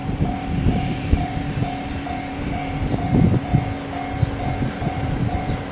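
Railway level-crossing warning bell ringing at about two strikes a second over a steady hum, with a low uneven rumble beneath as the KiYa 97 diesel rail-carrier train approaches in the distance.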